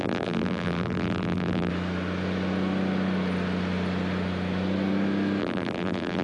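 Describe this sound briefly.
Dump truck's diesel engine running, heard from inside the cab as the truck drives across a rough dirt field. The engine pitch climbs and drops several times.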